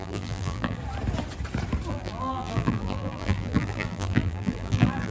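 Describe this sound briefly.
Footsteps and irregular clicking of someone walking over dry ground and pavement, with faint distant voices in the background.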